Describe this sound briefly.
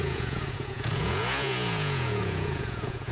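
Yamaha Tracer 700's 689 cc CP2 parallel-twin engine idling steadily.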